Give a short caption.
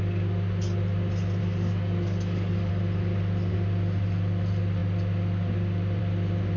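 Hinari microwave oven switched on and running with a steady electrical hum.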